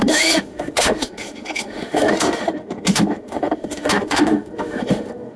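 Plastic toilet seat and hinge parts clicking and knocking against the porcelain while the seat is fitted onto its hinge posts: about ten sharp knocks, some in quick pairs, with a short rising squeak near the start. It quiets down near the end.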